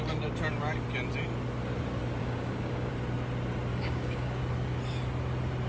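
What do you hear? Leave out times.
Car cabin noise while driving at highway speed: a steady drone of engine and tyres on the road, heard from inside the car.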